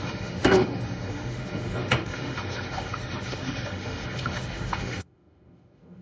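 Kitchen tap running and splashing into a stainless-steel pan while hands swish cooked greens around in the water, with a couple of sharp clanks against the steel. The sound cuts off suddenly about five seconds in, leaving only a faint background.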